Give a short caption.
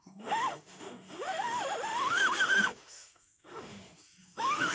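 1:10 scale RGT EX86100 rock crawler's brushed 540 motor and geared drivetrain whining in bursts as it crawls over rocky dirt, the pitch sliding up and down with the throttle and stopping between pushes.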